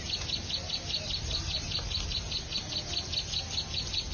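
A small animal chirping: short high chirps repeated evenly, about six a second, over a low steady rumble.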